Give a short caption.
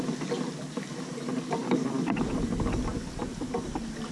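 Kayak paddling: paddle blades splashing steadily through the water, with a few sharp knocks.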